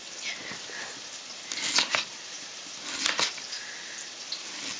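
Kitchen knife slicing a raw peeled potato on a plastic cutting board: two louder cuts about one and a half and three seconds in, then a quick run of sharp clicks near the end as the blade hits the board. Onions sizzle steadily in the frying pan.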